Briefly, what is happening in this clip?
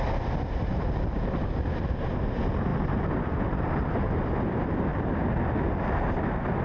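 Wind blasting over a moving camera's microphone at downhill speed, with the steady roar of longboard wheels rolling on asphalt beneath it.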